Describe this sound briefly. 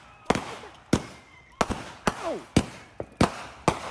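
Consumer aerial fireworks going off in quick succession.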